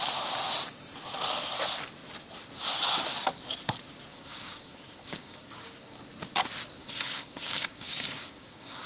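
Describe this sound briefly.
A long straightedge scraping over wet concrete in repeated rasping sweeps, with a few sharp knocks. Behind it runs a steady insect chorus with short pulsing trills.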